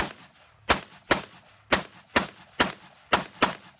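AR-style rifle firing about ten shots, mostly in quick pairs, a double tap on each target in turn.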